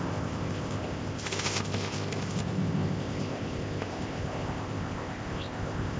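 Steady outdoor background noise with wind on the microphone, and a brief rustle about one and a half seconds in.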